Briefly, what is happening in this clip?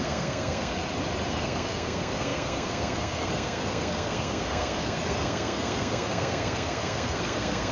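Mountain river rushing over boulders in whitewater rapids: a steady, loud rush of water.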